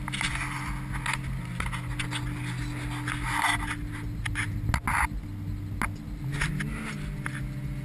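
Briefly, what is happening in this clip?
Car engine running with a steady low hum, heard from inside the cabin, broken by a few sharp clicks and knocks.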